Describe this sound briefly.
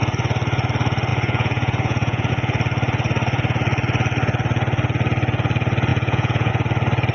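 Engine running steadily at an even speed, a low drone with no starts, stops or revs.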